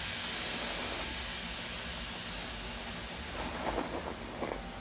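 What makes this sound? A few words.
hiss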